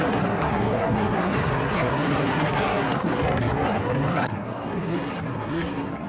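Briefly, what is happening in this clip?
Steady wind and road noise on a phone microphone riding on a moving motorbike, with no clear engine note.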